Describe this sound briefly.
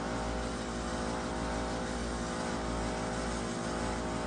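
Carrier 5,000 BTU window air conditioner running: a steady motor hum with several held tones over the even rush of air from its fan.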